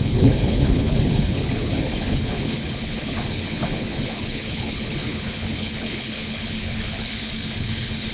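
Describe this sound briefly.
Aquarium water running.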